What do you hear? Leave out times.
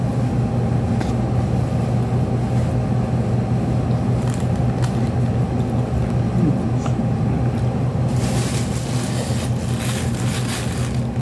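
A steady low mechanical hum, with scattered sharp clicks and scrapes from a spoon and fork working food on a plate while eating.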